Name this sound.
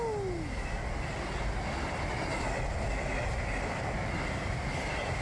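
freight train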